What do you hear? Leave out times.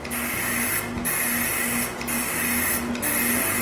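Aerosol spray can of lacquer hissing in short back-and-forth passes.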